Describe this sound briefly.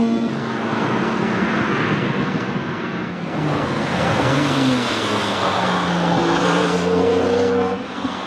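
Porsche 997 GT3 and GT2 RS flat-six engines at hard throttle as the cars drive past one after another. The engine note rises and falls repeatedly, with sharp breaks at gear changes and lifts, and drops in pitch as each car goes by.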